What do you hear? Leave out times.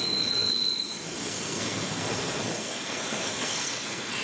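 Double-stack intermodal container train rolling past, its well cars rumbling steadily over the rails. Short high-pitched wheel squeals come and go throughout.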